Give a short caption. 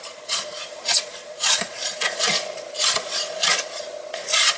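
Shovel blade scraping and chopping at packed snow and ice around the base of a pole set in a hole in lake ice.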